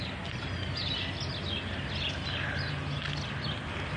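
Small birds chirping in short, scattered calls over a steady low hum.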